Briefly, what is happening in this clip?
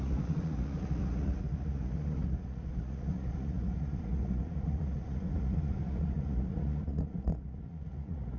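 Steady wind rush over the microphone of a camera on a moving bicycle, mixed with road traffic.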